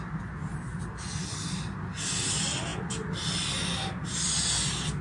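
Marker pen drawing lines on a paper calendar: a series of separate scratchy strokes, each lasting under a second, with short pauses between them.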